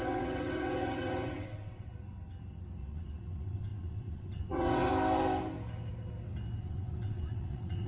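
BNSF freight locomotive's multi-note air horn. A long blast ends about one and a half seconds in, a short blast sounds about four and a half seconds in, and another long blast starts near the end, over the steady low rumble of the approaching diesel train. The long-short-long pattern is the close of a grade-crossing horn signal.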